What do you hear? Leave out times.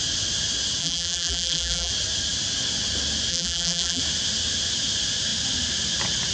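Steady insect chorus: a constant high-pitched buzzing drone that holds level throughout, with no calls from the monkeys.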